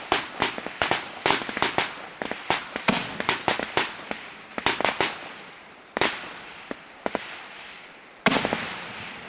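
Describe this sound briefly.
Rapid, sustained gunfire from many rifles, shots overlapping into a continuous crackle.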